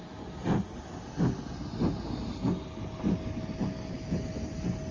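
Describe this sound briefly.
Southern Railway U class 2-6-0 steam locomotive No. 31806 getting under way.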